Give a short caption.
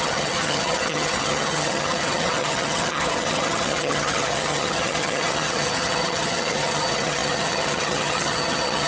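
Numatic Hetty cylinder vacuum cleaner running steadily, a constant motor hum and whine over the rush of suction as the hose nozzle is worked over carpet. A few sharp knocks and clicks from the nozzle come through now and then.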